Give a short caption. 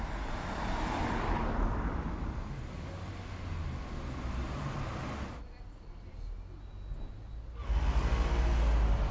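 Town street traffic: several cars pass one after another, each swelling and fading over a steady road-noise background.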